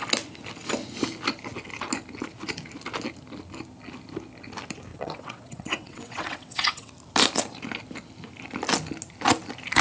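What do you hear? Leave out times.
Close-miked chewing of rolled-up combination pizza: irregular wet mouth clicks and soft crunches of crust, going on without a break.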